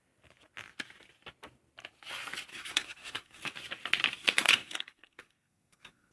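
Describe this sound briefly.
Glossy pages of a comic book being handled and turned: scattered taps and clicks.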